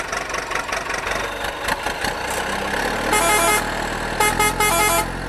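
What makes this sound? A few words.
truck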